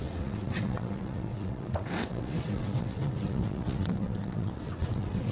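Gloved hands turning and rubbing the textured fabric carrying bag of a DJI Osmo Pocket 3: soft, scattered rustles and scuffs, with a slightly louder scrape about two seconds in, over a steady low hum.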